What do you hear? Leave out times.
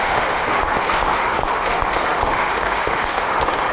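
Audience applauding steadily.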